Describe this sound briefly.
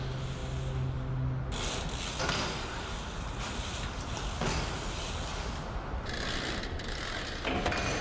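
BMX bike being ridden on concrete: tyres rolling, with repeated sharp knocks and thuds from landings and the bike's parts striking the ground.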